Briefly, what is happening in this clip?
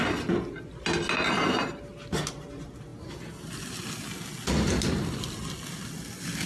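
Steak sizzling on a grill over flare-up flames.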